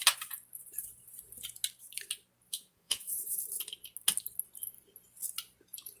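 Paper handling and a hand brayer rolled over freshly glued collage papers: scattered light rustles, crinkles and small taps, with a few longer, softer rubbing passes near the middle.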